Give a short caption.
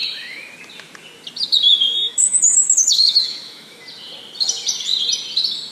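Songbirds singing: a string of short, high-pitched warbling and chirping phrases, one after another with brief gaps, over a faint outdoor hiss.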